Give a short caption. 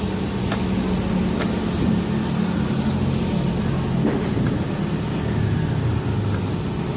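Steady low mechanical hum, like a running engine nearby.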